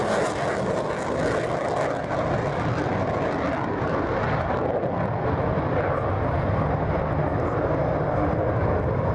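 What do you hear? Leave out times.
Lockheed Martin F-35 Lightning II's single Pratt & Whitney F135 afterburning turbofan in a fast pass with the afterburner lit: a loud, continuous jet roar.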